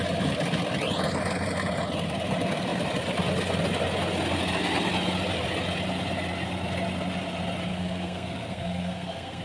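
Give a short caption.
Kubota DC-70 Plus rice combine harvester working in the crop: its diesel engine and threshing machinery run with a steady hum.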